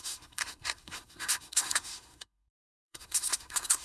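Fountain pen nib scratching across paper in a run of short, quick strokes as cursive is written. The sound is faint, and it cuts out completely for about half a second partway through before the strokes resume.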